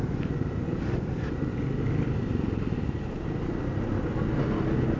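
Honda PCX 160 scooter's single-cylinder engine running as it rides slowly in traffic, a steady low rumble with a faint thin tone above it. Two faint clicks come early on.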